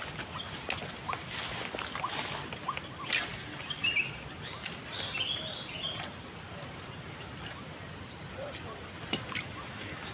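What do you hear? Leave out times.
Steady, high-pitched chorus of insects in swampy forest edge, with a fine fast pulse to it. A few sharp clicks stand out above it at irregular intervals.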